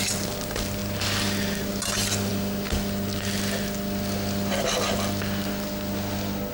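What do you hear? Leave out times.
Potato pancakes sizzling faintly in a frying pan, with a few short clicks and scrapes of a metal fish slice against the pan as they are turned and pressed.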